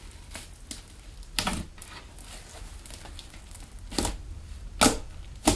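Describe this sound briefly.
Pink hand-foam PVA slime being stretched, pressed and kneaded by hand, giving irregular sharp pops and crackles, sometimes in quick runs, as it folds and tears.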